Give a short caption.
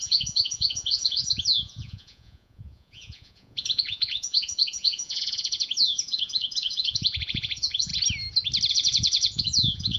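Male European goldfinch singing vigorously.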